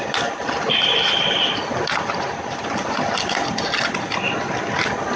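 Dry banana leaf roll being peeled open by hand: scattered sharp crackles and rustles of the brittle leaf.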